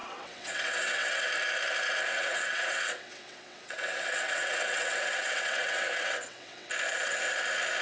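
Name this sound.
band saw, bench grinder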